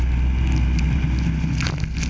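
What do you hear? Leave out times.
Biland SA250 racing kart's four-stroke engine heard onboard.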